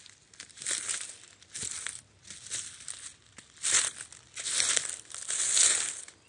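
Footsteps crunching through dry fallen leaves on the forest floor, one crunch roughly every second, louder in the second half.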